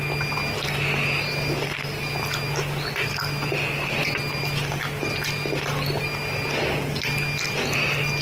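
A child faintly chewing chicken satay, with soft mouth clicks and smacks now and then over a steady low hum.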